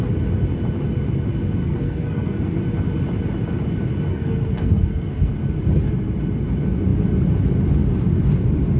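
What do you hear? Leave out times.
Boeing 737-800 cabin noise from a seat over the wing: a steady rumble of its CFM56 engines and airflow.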